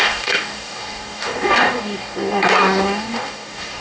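A metal cooking utensil clinks sharply twice against a wok or plate, then clatters again, with a short wordless voice sound near the middle.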